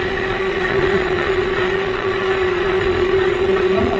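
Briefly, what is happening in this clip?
Canister vacuum cleaner running with a steady hum and hiss, its hose detached so the motor draws through an open inlet.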